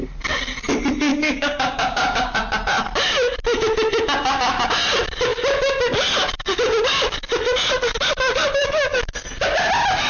WARNING: THIS AUDIO IS VERY LOUD.
“Perfect” laugh for horror games!